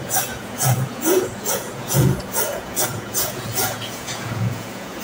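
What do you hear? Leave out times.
Scissors cutting through fabric in a straight line.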